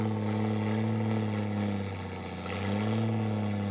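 Off-road 4x4 vehicle engine running hard under load. The revs sag a little about halfway, then climb back up about three seconds in.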